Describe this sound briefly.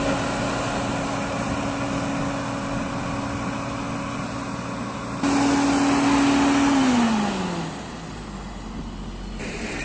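Wirtgen W 100 H cold milling machine running, its engine and cutting drum giving a loud, steady hum with a grinding rush as it mills off the asphalt road surface.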